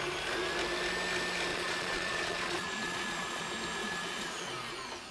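KitchenAid tilt-head stand mixer running at top speed with a steady motor whine, whipping egg white and hot sugar-gelatin syrup into marshmallow fluff. Near the end the whine falls in pitch and the motor stops.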